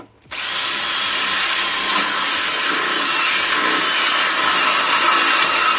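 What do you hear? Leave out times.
Cordless drill running at speed, its bit cutting through a gel-coated fiberglass motorcycle fairing to open a hole for the speedometer plug.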